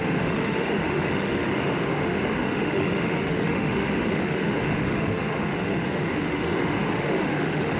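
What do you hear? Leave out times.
New York City subway train running steadily at speed through a tunnel, heard from inside the rear car: a constant, loud noise of wheels on rail and car running gear, with no braking or stops.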